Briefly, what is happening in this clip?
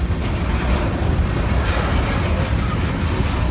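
Freight train's covered hopper cars rolling past: a steady rumble of wheels on rail with scattered clicks over the rail joints.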